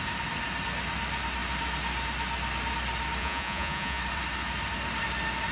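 CNC abrasive-belt polishing machine for adjustable wrenches running, its sanding belts and drive motors making a steady rushing noise over a low hum, with a constant whine.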